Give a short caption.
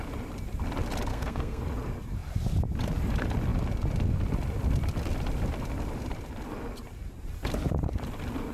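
Mountain bike riding downhill on a dirt and gravel trail: steady wind noise buffeting the handlebar camera's microphone over the rumble and rattle of the tyres and bike on the rough surface.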